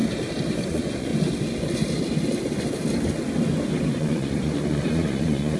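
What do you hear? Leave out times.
A steady, low engine drone, with a faint constant hum under it.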